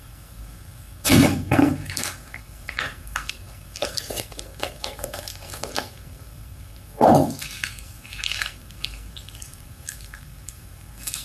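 Thin plastic bags of liquid crinkling and crackling as they are squeezed and emptied. The loudest crackles come about a second in and again about six and a half seconds in, with fainter rustling between.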